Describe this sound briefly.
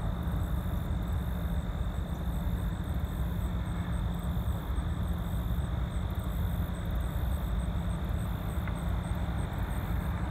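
Steady low background rumble with a faint, steady high-pitched whine above it, and no distinct event.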